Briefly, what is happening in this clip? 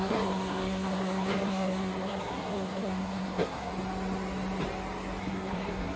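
A South Western Railway Desiro electric multiple unit rolling past on the platform road.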